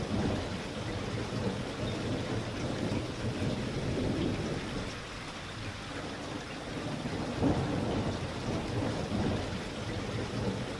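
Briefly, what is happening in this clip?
Thunderstorm.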